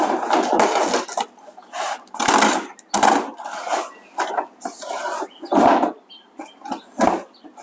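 Cardboard shipping box being cut open: a blade scraping and slicing through packing tape in a series of short irregular strokes, with the box knocking on the concrete floor now and then.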